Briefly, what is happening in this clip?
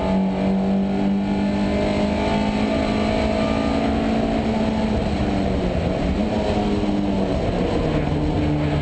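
A small saloon race car's engine heard from inside its caged cockpit, running hard at high revs.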